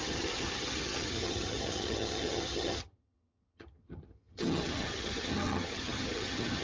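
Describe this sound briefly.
Cordless electric ratchet running, backing bolts out of a tailgate hinge.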